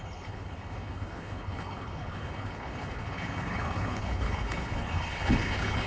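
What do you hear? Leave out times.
A road vehicle's engine running close by, slowly growing louder.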